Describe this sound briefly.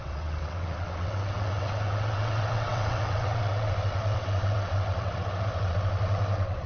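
Heavy diesel engine of a large work machine running under load, revving up and easing off in several long surges.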